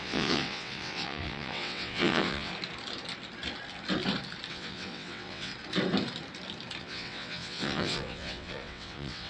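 Vista chikki flow wrap packing machine running: a steady mechanical whir with a louder swishing stroke that repeats about every two seconds.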